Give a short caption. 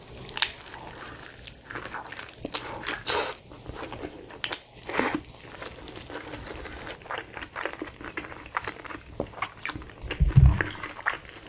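Close-miked biting and chewing of a spicy chicken wrap with lettuce: a steady run of crunches, crackles and wet mouth clicks.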